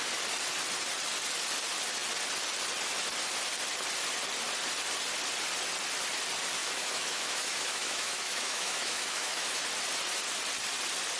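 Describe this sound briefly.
Heavy rain pouring steadily, a dense even hiss of drops falling on and around a porch.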